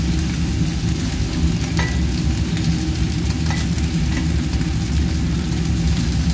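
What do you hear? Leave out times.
Kobe beef steak sizzling on a steel teppanyaki griddle, a steady hiss over a low hum, with scattered light clicks of a knife and spatula against the steel as the meat is cut.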